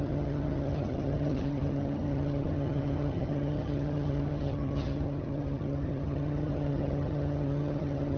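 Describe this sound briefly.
Volvo B7TL double-decker bus under way, heard from the lower deck. Its diesel engine and the road give a steady drone, with a constant whine over it. The title points to the bus's engine cooling fan as the feature of this recording.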